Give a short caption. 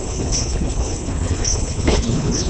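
Birds chirping and calling in a flooded riverside thicket: many short, high chirps repeating in quick runs, with a few lower gliding calls, over a faint low rumble.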